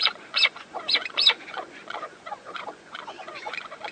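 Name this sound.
chukar partridge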